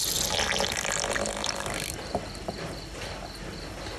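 Water fizzing and churning as a submerged LED headlight bulb's brushless cooling fan spins in a bowl of water, stirring up bubbles. It dies down after about two seconds.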